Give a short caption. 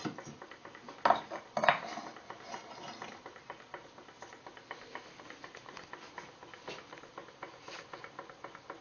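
Small model hot air engine running, its moving parts clicking in a rapid, steady rhythm.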